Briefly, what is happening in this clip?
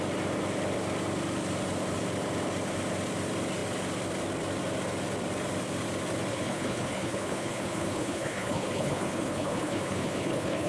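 Motorboat engine running steadily at towing speed, with a constant rush of wind and churning wake water.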